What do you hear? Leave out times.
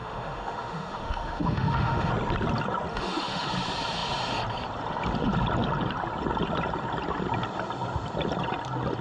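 Scuba diver breathing through a regulator underwater.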